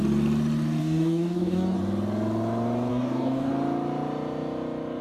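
Audi R8's mid-mounted engine accelerating away in one long pull, its pitch rising steadily, then cut off abruptly at the very end.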